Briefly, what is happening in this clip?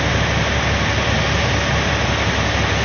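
Steady noise, a low rumble with an even hiss over it and no distinct events.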